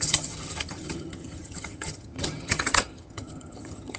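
Paper seed packets rustling and crinkling as hands pick them up and handle them, with a scatter of light clicks and crackles.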